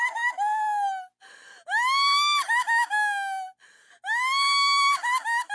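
A woman crying hard: three long, high wails, each breaking into quick stuttering sobs, with a short gasping breath in between.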